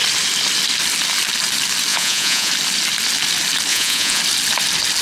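Trout frying in plenty of oil in a stainless steel camping frying pan over a gas canister stove: a steady sizzle, with a few sharp clicks standing out here and there.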